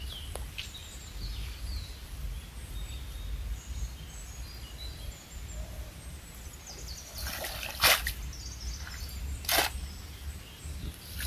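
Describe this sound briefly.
Water sloshing, splashing and pouring off a cast net as it is hauled out of a pond.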